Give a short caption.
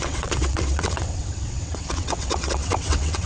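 Crumpled paper crinkling and a thin rod scraping and tapping as a paper wad is rammed down a cardboard confetti-cannon tube: runs of quick, irregular clicks and rustles, in two spells with a lull between.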